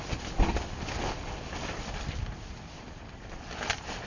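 Strong storm wind buffeting a nylon tent: the fabric flaps and snaps while the wind rumbles on the microphone. A sharp thump about half a second in is the loudest sound, and another crisp snap comes near the end.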